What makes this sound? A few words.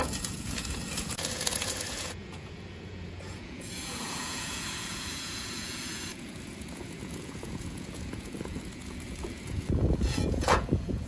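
frying pan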